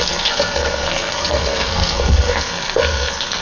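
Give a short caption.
Ginger-garlic paste frying in hot oil in an aluminium wok: a steady sizzle dotted with small crackles as it browns to light gold.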